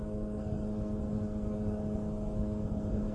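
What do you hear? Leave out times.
Model aircraft's motor and propeller running with a steady hum.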